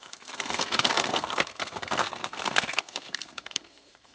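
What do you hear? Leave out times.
Plastic spice pouch crinkling as it is handled and its ground cinnamon shaken out over a bowl.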